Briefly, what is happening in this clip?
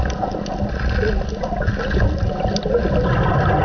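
Underwater scuba breathing through a demand regulator.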